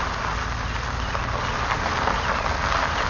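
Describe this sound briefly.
GMC pickup truck towing a tandem-axle enclosed cargo trailer along a gravel driveway.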